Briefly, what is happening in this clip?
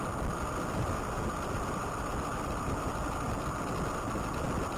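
Motorcycle riding at road speed, heard from on board: steady loud wind rush over the microphone, with the engine running underneath at an even pace.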